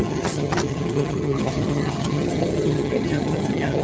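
Busy street ambience: indistinct voices of passers-by over a steady rumble of traffic, with two sharp clicks about half a second in.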